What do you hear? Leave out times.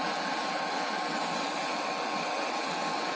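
Handheld hair dryer running steadily: a rush of blown air with a constant thin whine, used as a makeshift heat gun to warm a phone's LCD for removal.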